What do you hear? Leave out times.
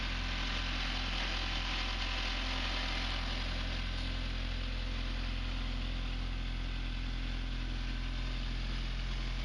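Case SR130 skid steer loader's 49 hp diesel engine idling steadily.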